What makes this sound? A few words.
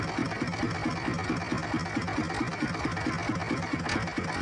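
diesel engine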